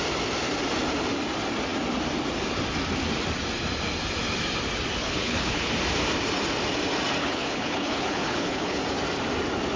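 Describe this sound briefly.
Freight train of covered grain hopper wagons rolling past at speed, the steady running noise of steel wheels on the rails.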